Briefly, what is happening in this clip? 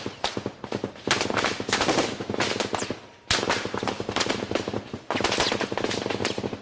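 Heavy automatic gunfire.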